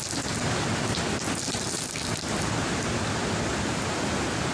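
Water splashing onto concrete from a soaked cloth being wrung out, in two spells, the first right at the start and the second about one and a half seconds in, over steady falling rain.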